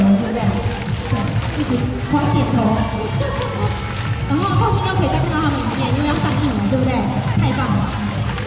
Cianjhen, Kaohsiung - Outside the shopping plaza